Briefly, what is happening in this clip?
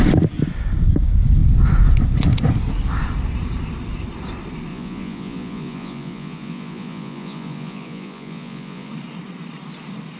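A baitcasting rod and reel being cast and retrieved.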